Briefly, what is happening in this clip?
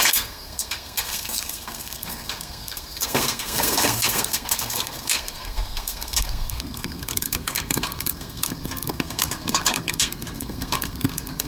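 Wood fire burning in a small stainless-steel camping stove: a steady low rumble with frequent sharp crackles and pops.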